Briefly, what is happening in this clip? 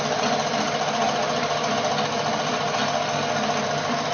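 A machine motor running steadily, with the hiss of a compressed-air paint spray gun over it.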